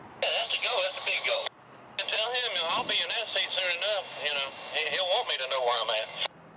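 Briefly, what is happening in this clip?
Railroad two-way radio chatter coming over a scanner: tinny, clipped voice transmissions that cut in and out abruptly, with short gaps of quieter background between them.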